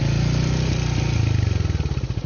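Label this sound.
motorcycle engine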